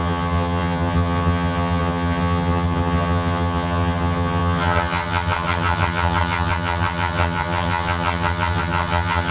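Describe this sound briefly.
Freshly overhauled diesel engine of a Case 580C tractor being started.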